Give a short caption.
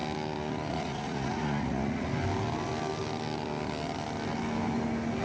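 Quad ATV engine running hard and revving up and down as the quad spins doughnuts in mud.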